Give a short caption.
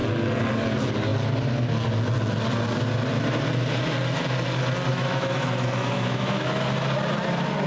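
A pack of U-car class stock compacts racing on a dirt oval, several engines running together, their notes rising and falling as the cars lap.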